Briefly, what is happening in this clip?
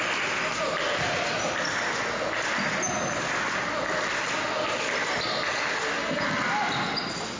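Basketball bouncing on a hardwood gym floor during play, among a steady hubbub of shouting players and spectators that echoes around the gymnasium.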